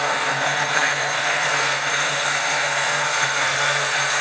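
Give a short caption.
Twin turboprop engines of a Grumman E-2C Hawkeye, with eight-bladed propellers, running steadily as it taxis, a loud drone with a low propeller hum.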